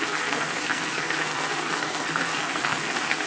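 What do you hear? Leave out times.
Seasoned broth boiling hard around pieces of thick fried tofu in a pan.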